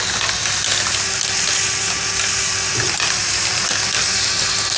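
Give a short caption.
LEGO Great Ball Contraption scissor-lift and ratchet modules running.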